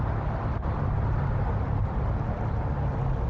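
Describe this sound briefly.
Wind buffeting the outdoor tree-mounted camera microphone: a steady low rumble with a rushing hiss.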